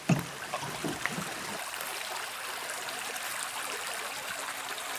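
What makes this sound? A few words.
creek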